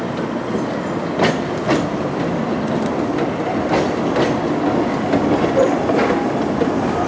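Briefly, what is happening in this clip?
Steam tram motor and its trailer car rolling past on the track, the running noise building as they near, with sharp wheel clicks over rail joints.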